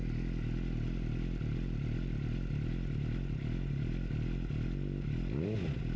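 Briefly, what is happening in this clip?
2006 Suzuki GSX-R600's inline-four idling loud on a cold start through an unbaffled Leo Vince SBK end can.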